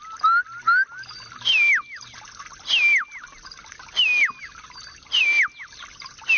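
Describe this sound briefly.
A man whistling an imitation of a Tanzanian bird call.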